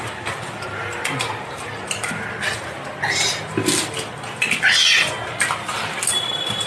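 Crunchy chewing of puffed rice eaten by hand from a steel bowl, with short crisp clicks. About four and a half seconds in, a brief loud high-pitched sound rises above it.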